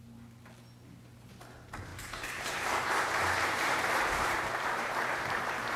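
Congregation applauding. After a quiet start, the clapping breaks out about one and a half seconds in, swells within a second and then holds steady.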